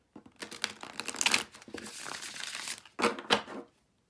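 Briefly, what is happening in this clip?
A deck of tarot cards being riffle-shuffled and bridged by hand.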